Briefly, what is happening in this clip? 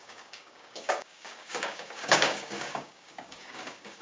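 Plastic back panel of a frost-free refrigerator's freezer compartment being fitted into place by hand: irregular knocks, clicks and scrapes of plastic against plastic.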